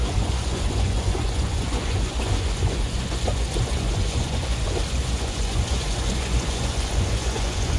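Rushing water and wind noise aboard a moving boat under way, a steady hiss over a fluttering low rumble.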